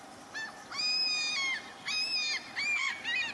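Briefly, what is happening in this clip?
Common gulls calling.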